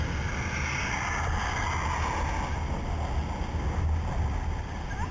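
Skis sliding and carving over groomed snow, a hiss that swells and fades through a turn, over a low rumble of wind on the microphone.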